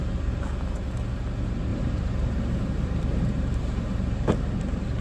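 A steady low rumble, with one sharp knock about four and a half seconds in.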